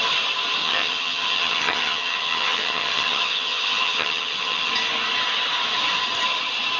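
Sawmill band saw running steadily as its blade rips a plank of salam hardwood lengthwise: a loud, even cutting noise with a high steady whine through it.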